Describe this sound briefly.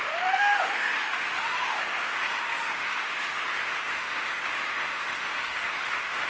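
An audience applauds steadily.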